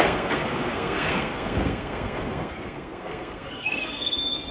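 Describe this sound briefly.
R62A subway train pulling into the station: its wheels rumble loudly over the rails, the sound dies down as it slows, and the wheels and brakes squeal in short high tones as it comes to a stop.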